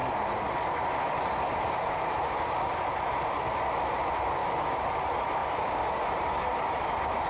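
Model train running on an exhibition layout, with a steady hubbub of the exhibition hall around it.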